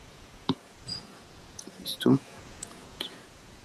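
A few faint, short clicks over quiet room tone, the loudest about two seconds in.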